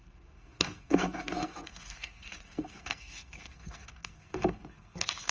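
A stack of trading cards being handled, with a sharp tap about half a second in and a few soft clicks. Near the end a foil trading-card pack wrapper starts crinkling loudly as it is torn open.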